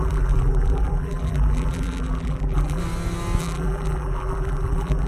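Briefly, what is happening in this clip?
Spec Miata's four-cylinder engine pulling hard under race acceleration, heard from inside the car.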